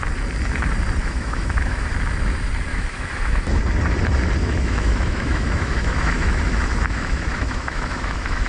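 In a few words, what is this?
wind noise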